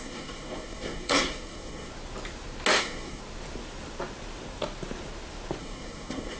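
Footsteps on a concrete shop floor: a string of uneven sharp knocks, the two loudest about one and a half and two and a half seconds in, then fainter steps.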